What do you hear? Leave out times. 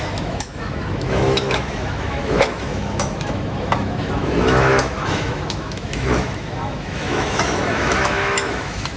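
Background voices and kitchen clatter: a spoon tapping and scraping shrimp and fish paste flat against the walls of ceramic bowls, with many sharp clicks and knocks over a steady low hum.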